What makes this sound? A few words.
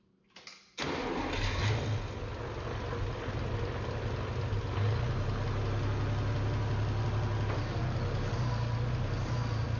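tractor engine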